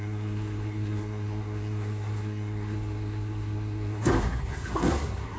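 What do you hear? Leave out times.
Diesel engine of a Loadmaster rear-loader garbage truck idling steadily.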